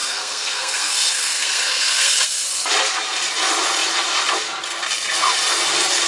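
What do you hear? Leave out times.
Oxy-fuel cutting torch hissing steadily as it cuts through square steel tubing, the jet blowing molten steel and sparks out of the kerf.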